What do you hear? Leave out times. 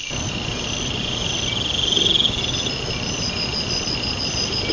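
Night insects chirping in steady, repeated pulsed trills, with faint scattered clicks and rustles from wild boar rooting and feeding close by.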